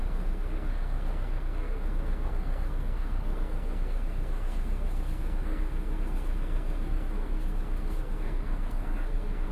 Taiwan High Speed Rail Station, In the Bus stop, Sony PCM D50 + Soundman OKM II